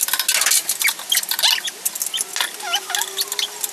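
Ratchet wrench clicking in quick irregular runs as tapered lug nuts are tightened onto wheel spacer studs, with a few short chirps in the middle.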